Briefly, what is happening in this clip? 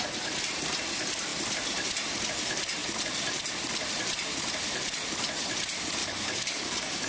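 High-speed adhesive auto bagging machine running, a steady, dense mechanical clatter.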